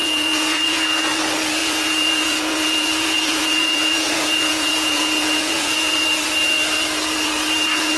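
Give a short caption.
Handheld 21 V cordless electric air blower running steadily: a high motor whine over rushing air.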